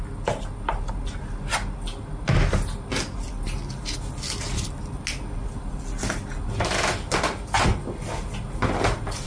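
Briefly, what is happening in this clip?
Items being handled and set down on a kitchen countertop.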